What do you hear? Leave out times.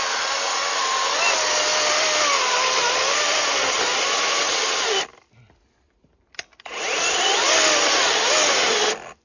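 Worx WG385E Nitro 40-volt battery chainsaw's electric motor whining as the chain cuts through a log. The whine sags and wavers under load and rises when the chain runs freer. The saw starts and stops several times: a short burst, one long cut, and two shorter runs.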